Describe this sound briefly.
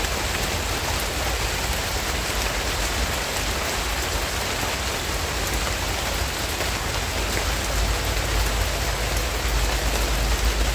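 Steady rain falling on palm fronds and leaves, a dense even patter of drops with a low rumble underneath.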